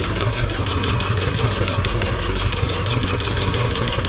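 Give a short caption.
International 3800 school bus diesel engine idling steadily with a light diesel clatter, heard from the open engine bay.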